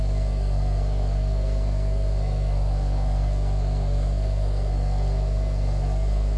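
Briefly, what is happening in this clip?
2016 BMW F80 M3's twin-turbo S55 inline-six idling steadily during a cold start, its exhaust running through catless downpipes and an Active Autowerke equal-length resonated mid pipe.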